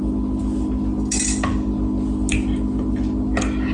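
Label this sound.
oven door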